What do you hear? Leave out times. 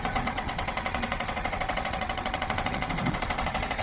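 Hydraulic rock breaker on a Case backhoe loader's arm hammering rock in a fast, continuous rattle, over the machine's diesel engine.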